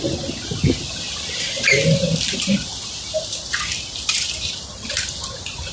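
Wet mud and water squelching and dripping as a flooded mud crab burrow is dug out by hand, with about half a dozen scattered sharp splashes and clicks.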